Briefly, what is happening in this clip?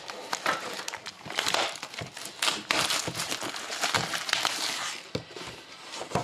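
Hands handling a trading card box and its packaging: cardboard and plastic rustling and crinkling, with many small clicks and knocks as the box is opened and the inner box is taken out and set down.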